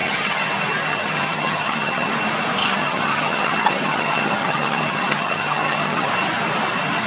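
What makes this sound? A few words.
ambient noise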